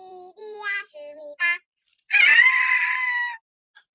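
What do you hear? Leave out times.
A voice sings or calls a string of short, steady notes that step up and down in pitch.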